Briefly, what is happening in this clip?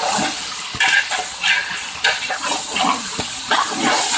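Yak meat and fried onions sizzling in a large aluminium pot, with a metal ladle repeatedly scraping and clinking against the pot as it stirs.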